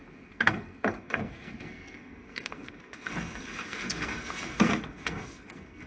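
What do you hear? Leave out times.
Irregular clicks and knocks of plastic and metal parts being handled inside the opened front of a Sharp AR-6023N copier.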